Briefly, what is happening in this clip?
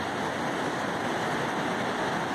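Ocean surf breaking along a sandy beach: a steady, unbroken rush of waves.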